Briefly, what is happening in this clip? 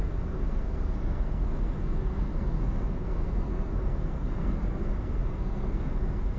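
Semi truck cruising on the highway, heard from inside the cab: a steady low drone of the diesel engine with road noise from the tyres.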